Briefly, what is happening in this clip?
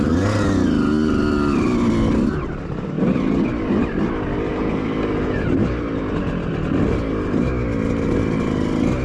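Two-stroke dirt bike engine revving up and down continually as the bike is ridden along a muddy, rutted trail, its pitch rising and falling with each blip of the throttle.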